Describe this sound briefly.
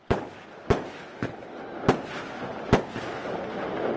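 Aerial fireworks display: a rapid, irregular series of sharp bangs from shells bursting, over a continuous hissing noise.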